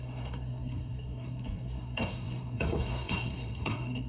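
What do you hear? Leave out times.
A metal utensil scraping, stirring and knocking against a cooking pan in irregular strokes.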